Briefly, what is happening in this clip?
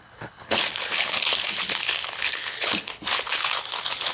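Crinkly toy wrapping being crumpled and torn open by hand.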